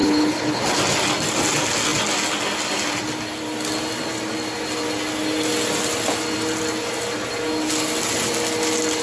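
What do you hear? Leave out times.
Two upright bagless vacuum cleaners running together, a steady motor hum and whine.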